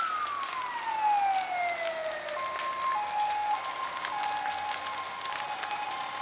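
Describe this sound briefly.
Emergency vehicle siren cycling through its patterns.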